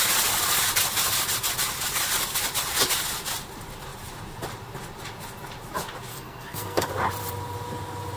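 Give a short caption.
Hand work on metal toy parts: scattered clicks, taps and short scrapes.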